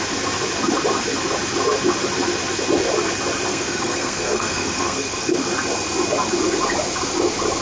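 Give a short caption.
Water bubbling and trickling steadily, as from an aquarium's aeration or filter return, with a faint steady high whine underneath.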